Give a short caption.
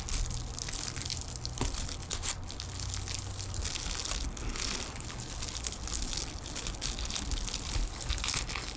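Plastic shrink-wrap crinkling and tearing as it is peeled off a cardboard jigsaw puzzle box.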